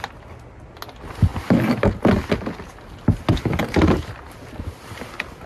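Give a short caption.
Snowshoes being strapped onto boots.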